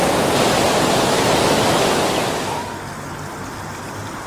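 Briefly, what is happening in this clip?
Steady rush of running water.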